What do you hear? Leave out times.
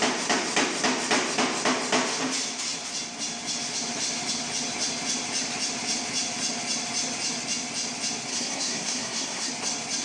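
A 100 lb Reiter air hammer pounds a bar of hot 1045 steel in a rapid, steady run of blows, drawing out an axe drift.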